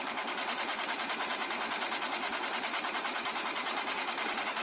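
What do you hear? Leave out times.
Starter motor cranking a Caterpillar 3406E inline-six diesel in a fast, even rhythm of compression strokes, the engine not yet firing while fuel is pumped through after its overhaul.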